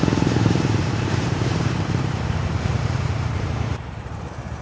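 Harley-Davidson X440's single-cylinder engine running as the motorcycle cruises along the road, with wind noise on the microphone. The engine eases off and gets quieter about four seconds in.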